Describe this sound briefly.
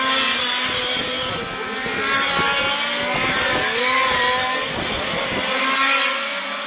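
Several 1:5-scale RC racing trucks' small two-stroke petrol engines revving up and down as they lap, their pitches rising and falling and overlapping as they pass.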